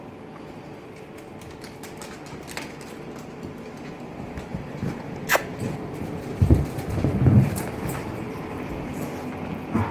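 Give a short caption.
Dogs playing on a hardwood floor: scattered clicks and patter of claws and paws.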